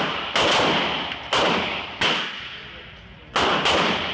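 Handgun shots fired at an indoor range: five shots at uneven intervals, the last two close together, each ringing out in a long echo off the range walls.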